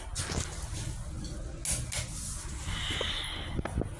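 Hydraulic elevator arriving at a landing with its doors starting to slide open: a few sharp clicks and knocks, then a short hissing whir about three seconds in, followed by two sharp clacks near the end.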